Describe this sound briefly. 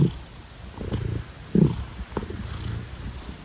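Domestic cat purring close up while its head and cheek are stroked.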